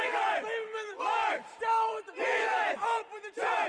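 A team huddle chanting: a group of men's voices shouting short rhythmic calls in unison, about two a second.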